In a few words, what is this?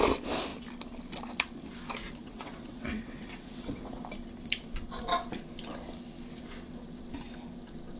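eating noodles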